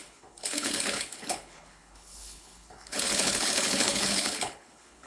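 Industrial straight-stitch sewing machine running in two short bursts, about a second and then a second and a half long, with a fast ticking of stitches, as a seam is sewn through layered fabric, backing and plastic.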